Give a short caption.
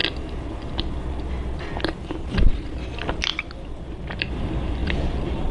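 Slate pencil being chewed, with scattered sharp crunches as the chalky pieces break between the teeth.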